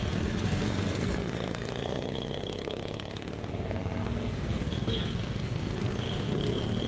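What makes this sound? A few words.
motorcycle engine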